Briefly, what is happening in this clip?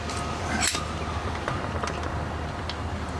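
Metallic clicks and clinks from a refrigerant-line flaring tool being handled as a copper line is set in its clamp bar.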